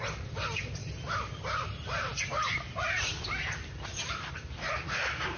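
A troop of long-tailed macaques squealing and chattering: many short, overlapping calls that rise and fall in pitch, over a steady low rumble.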